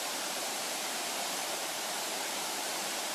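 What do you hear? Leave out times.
A shallow river rushing and tumbling over rocks: loud, steady, unbroken water noise.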